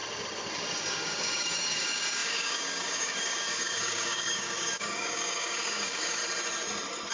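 Delta band saw running and cutting through a pine board: a steady whine from the machine with the rasp of the blade in the wood.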